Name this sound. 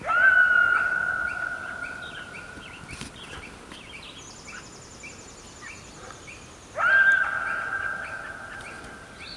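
coyote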